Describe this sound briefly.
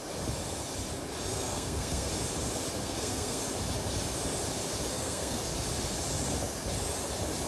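Train carriages rolling along the track, heard from a carriage window: a steady rumble of wheels on rail under a high hiss.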